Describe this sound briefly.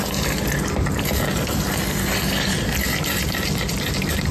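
Spatula stirring and scraping spaghetti through thick simmering tomato sauce in a frying pan, with a faint sizzle, working the pasta loose where it has begun to stick to the bottom of the pan.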